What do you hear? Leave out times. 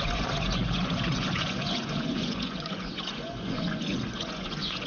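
Diesel fuel pouring steadily from a large plastic jug through a funnel into a UTB tractor's fuel tank.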